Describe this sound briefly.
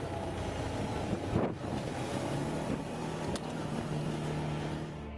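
Side-by-side off-road utility vehicle driving over a rough dirt track. Its engine hums steadily under a constant rumble of wind and tyre noise, with a couple of sharp knocks from bumps.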